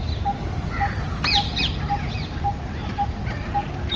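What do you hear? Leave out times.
Rose-ringed parakeets calling: short high-pitched screeches and chatter throughout.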